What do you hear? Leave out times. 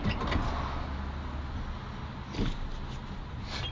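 Zero-turn riding mower engine idling steadily.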